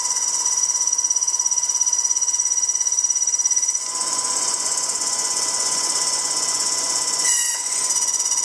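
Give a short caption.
High-speed electric spindle of a robot-mounted trochoidal drilling head running with a steady high-pitched whine.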